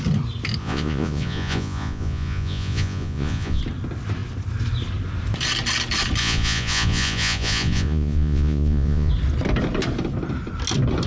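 Hand socket ratchet on an extension clicking in a quick even run of about a dozen clicks, about five a second, a little past the middle. Scattered knocks of tools against the engine around it, with a sharp knock near the end.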